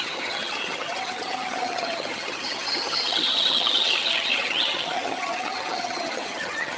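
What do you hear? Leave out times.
Outdoor nature ambience.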